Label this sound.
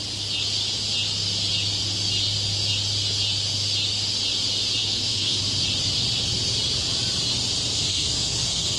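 insects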